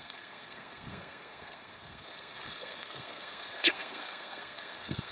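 Small sea waves washing and lapping on a sandy shore as a steady wash of water, with one short sharp click about four seconds in.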